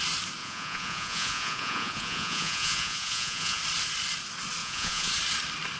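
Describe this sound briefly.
Skis scraping and hissing over the snow during a downhill run.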